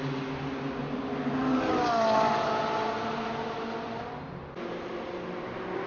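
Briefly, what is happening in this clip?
High-performance cars passing one after another on a racetrack at speed, about half a dozen pass-bys, the engine note of each dropping in pitch as it goes by.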